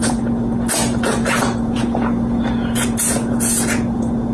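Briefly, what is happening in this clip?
Close-up eating mouth sounds.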